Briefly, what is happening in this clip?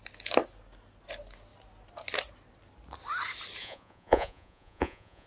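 Paper and cardboard packaging being handled: a documentation envelope and its card inserts slid out and shuffled, in scattered taps and short rustles.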